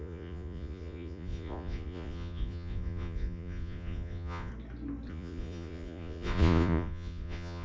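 Refrigerator door swinging shut with one loud thump about two-thirds of the way through, after a few faint clinks of items on the shelves, over a steady low hum.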